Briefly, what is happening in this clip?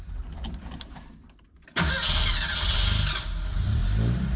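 Ford Mustang II engine being started after a transmission swap.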